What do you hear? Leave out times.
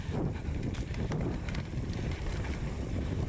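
Wind buffeting the action camera's microphone and knobby mountain bike tyres rolling over a dirt trail during a fast downhill descent, with a few clicks and rattles from the bike.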